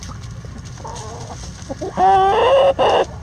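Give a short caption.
Chickens calling.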